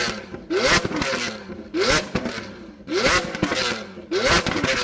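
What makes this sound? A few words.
car exhaust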